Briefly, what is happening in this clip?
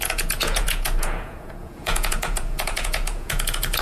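Fast typing on a GMKK Pro mechanical keyboard with GMK Maestro keycaps in its unmodded state.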